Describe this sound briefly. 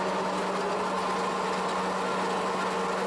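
Kubota ARN460 rice combine running steadily while harvesting, heard from inside the cab: the engine and threshing machinery make a loud, even drone with a higher whine that wavers slightly.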